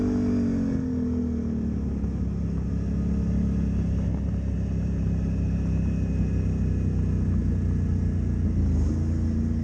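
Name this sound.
ATV engine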